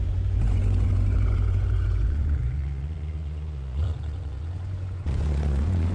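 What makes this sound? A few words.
car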